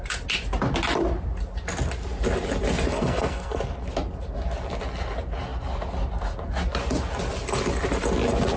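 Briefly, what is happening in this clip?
Small scissors snipping through cork fabric as the edge of a bag is trimmed down. Short irregular cuts and scratchy rustles come from the stiff material being handled.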